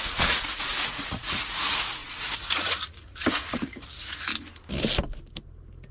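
Dry onion skin crinkling and crackling as a red onion is peeled by hand. After that, a chef's knife slices the onion on a plastic chopping board, with a few light knocks of the blade on the board.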